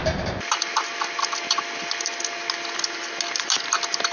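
Small metal shock parts clicking and clinking as they are handled and loaded into a parts basket: many irregular light ticks, starting about half a second in, over a faint steady hum.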